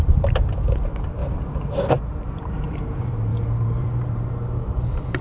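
Steady low car rumble heard inside the cabin, with a low even hum through the second half. A few light clicks and one sharp crackle about one and a half seconds in come from a plastic drink bottle being picked up and handled.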